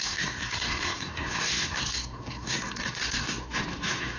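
A sheet of lined notebook paper being folded and creased by hand: faint, irregular rustling with small crisp clicks and scrapes as the folds are pressed flat.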